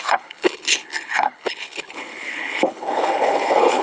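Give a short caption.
Knife, and later a cleaver, cutting bell peppers and red onion on a wooden cutting board: irregular sharp taps of the blade on the board.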